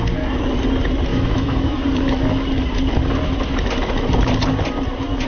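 Mountain bike rattling and rolling over a rough dirt trail, a dense continuous clatter with many sharp clicks.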